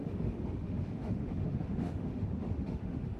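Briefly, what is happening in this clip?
Metre-gauge Nilgiri Mountain Railway passenger coaches running along the track, wheels clattering steadily over the rail joints, heard from an open carriage window.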